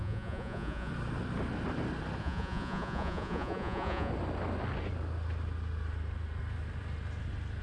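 Can-Am Outlander Max 1000 quad's V-twin engine running as it pulls along and picks up speed, a steady low drone under wind rushing over the helmet-camera microphone, the rush swelling about halfway through and then easing.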